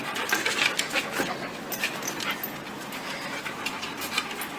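A dog panting, with a scatter of short clicks over the first couple of seconds.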